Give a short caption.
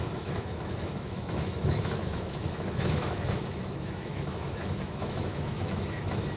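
Inside an Alexander Dennis Enviro 400 double-decker bus on the move.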